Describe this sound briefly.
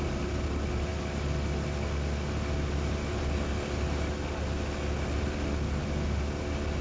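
A motorboat's outboard engine running steadily at constant speed: an unbroken drone with a low rumble underneath and several steady tones over it.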